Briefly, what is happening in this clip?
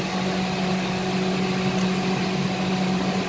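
A steady low machine hum.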